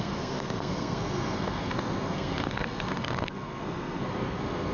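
Steady rushing noise of a gas burner on high flame under a wide pan of broth at a rolling boil. A quick run of sharp clicks and pops comes about two and a half to three and a half seconds in.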